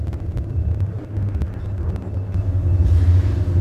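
A steady low rumble with a few faint ticks over it, getting slightly louder near the end.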